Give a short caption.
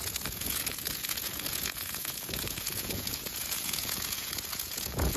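Dry prairie grass burning, with a dense, steady crackle of many small snaps as the flames spread through the stalks.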